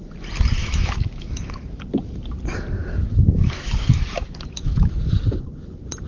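Water lapping and sloshing against a kayak hull, with wind rumbling on the microphone and a few light clicks and knocks.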